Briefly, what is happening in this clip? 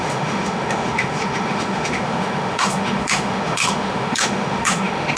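Chewing a mouthful of vegetable kakiage (battered tempura fritter).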